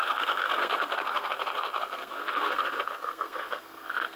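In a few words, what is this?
rustling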